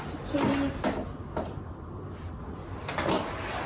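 A few soft rustles and light knocks of hands handling hair and a plastic hair roller, with a brief low hum about half a second in.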